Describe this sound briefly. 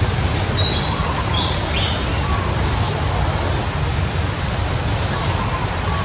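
Insects trilling steadily on one high, unbroken, faintly pulsing note, over a steady low rumble of background noise.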